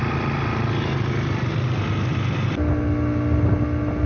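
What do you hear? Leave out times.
Motorboat engine running steadily while towing a banana boat, with wind and water noise.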